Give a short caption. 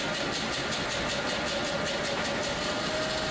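Electric blade spice grinder running continuously while grinding spices, a steady motor whine with a rapid flutter from the blades.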